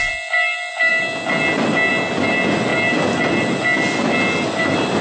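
Japanese level-crossing alarm ringing in a steady repeating pattern while a train runs past with rumbling, clattering wheels that come in about half a second in.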